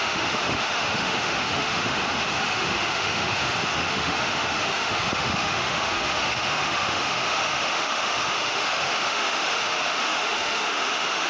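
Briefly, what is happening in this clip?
River water pouring over a weir crest and churning white below it, a steady, unbroken rushing.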